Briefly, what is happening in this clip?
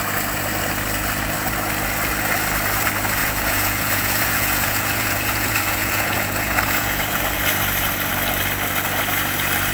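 Mitsubishi diesel engine of a river sand-suction dredge running steadily at constant speed, under the rush of sand-and-water slurry gushing from the discharge pipe.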